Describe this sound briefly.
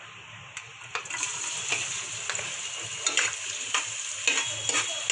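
Chopped onions frying in hot oil in an aluminium pressure cooker.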